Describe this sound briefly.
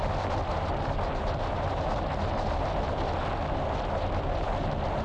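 Steady wind rush buffeting the microphone of a camera mounted outside on a car's hood at highway speed, over an even hum of road and tyre noise.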